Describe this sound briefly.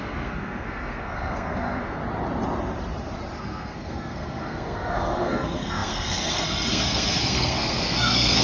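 Boeing 737-900 airliner's CFM56-7B jet engines on landing approach.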